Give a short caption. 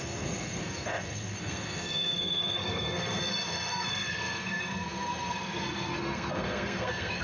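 Freight cars rolling past at close range: a steady low rumble of steel wheels on rail, with high-pitched wheel squeal that comes and goes in several tones.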